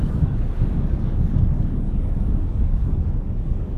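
Wind buffeting the microphone in a steady, uneven rumble over the low running drone of a boat under way.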